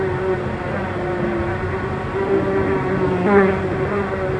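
Housefly buzzing as it flies around a room, a steady drone that wavers in pitch as it moves. About three and a half seconds in it passes close, briefly louder and rising in pitch.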